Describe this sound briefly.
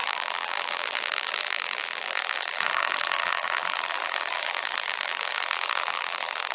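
Ice-rink practice sounds: skate blades scraping and carving the ice in a steady hiss, with frequent short, sharp clacks of sticks and pucks echoing around the arena.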